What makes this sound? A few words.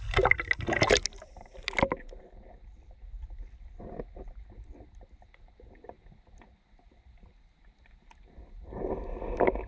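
water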